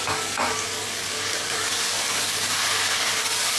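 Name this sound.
frying meat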